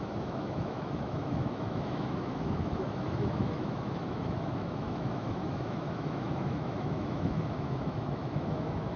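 Big ocean waves breaking on the beach: a steady, continuous rush of surf.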